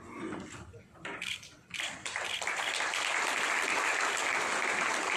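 Audience applause breaks out a little before halfway through and carries on steadily as a dense patter of many hands clapping.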